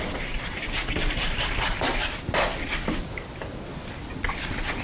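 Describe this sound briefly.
Paintbrush brushing wet red acrylic paint across acrylic canvas paper, a faint rubbing hiss in runs of strokes broken by short pauses.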